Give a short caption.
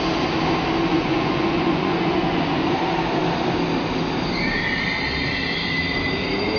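Baltiets (81-722 series) metro train pulling away from the platform. An electric whine rises in pitch as the train picks up speed, over a steady rumble of wheels on rail.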